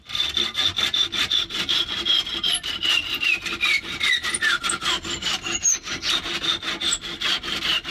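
Handsaw cutting through the protruding top of a wooden axe handle and its hardwood wedge, in quick, even back-and-forth strokes, several a second. A high ringing tone slides slowly lower through the cut.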